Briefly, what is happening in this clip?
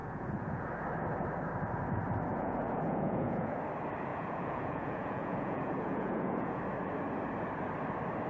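A train running past: a steady rail rumble with wheel clatter on the track.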